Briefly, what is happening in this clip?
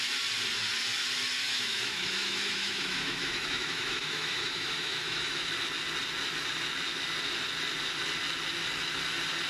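Clicks and knocks of a plastic blender cup and its blade base being handled and set on the motor base.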